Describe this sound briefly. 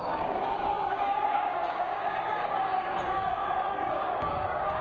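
A basketball bouncing on a hardwood gym floor amid continuous overlapping chatter from spectators and players in a large gymnasium.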